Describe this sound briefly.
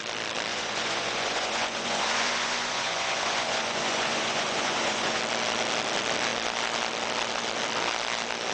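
Several small scooter engines running and revving up and down together over a steady rushing noise of riding.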